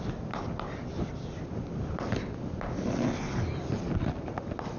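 Chalk writing on a blackboard: several sharp taps as the chalk strikes the board, with short scratchy strokes between them as lines are drawn, faint overall.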